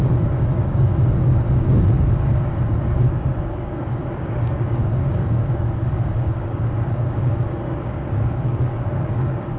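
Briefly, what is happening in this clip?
Wind buffeting an outdoor microphone.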